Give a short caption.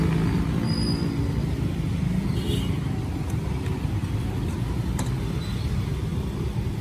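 Steady low rumble of street traffic, with motor vehicle engines running close by.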